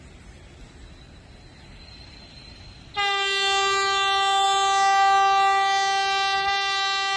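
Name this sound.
train horn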